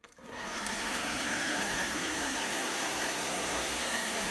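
A Ninja countertop blender's motor switching on about a quarter second in, rising in pitch for about a second, then running at a steady high whine as it chops a pitcher packed with chunks of zucchini and onion.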